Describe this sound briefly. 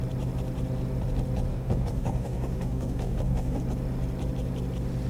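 Bristle brush dabbing paint straight onto a canvas: quiet, irregular taps and scratches of the bristles, over a steady low hum.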